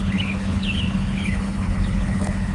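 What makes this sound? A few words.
ambience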